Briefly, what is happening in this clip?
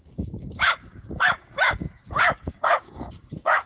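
Small dog barking at horses in quick volleys of short, sharp barks, with brief pauses between volleys.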